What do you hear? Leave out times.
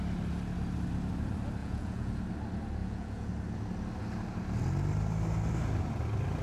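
Quad bike (ATV) engine running and revving up and down as it drives through water, with loud rushing splashes of spray.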